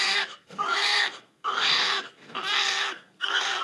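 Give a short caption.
Newborn baby, a few minutes old, crying.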